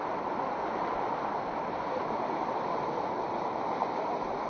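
Fast-flowing river water rushing steadily, with a single brief click about four seconds in.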